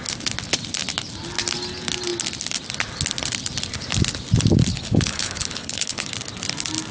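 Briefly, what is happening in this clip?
Wood fire in burning pallets crackling and popping.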